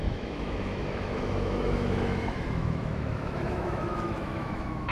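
A motor vehicle passing on the road. Its rumble swells about two seconds in, and a faint whine slides slowly down in pitch. A single sharp click near the end.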